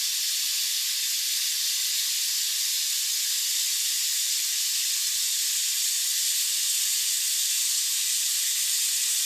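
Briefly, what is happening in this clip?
Steam hissing from a century-old British steam locomotive.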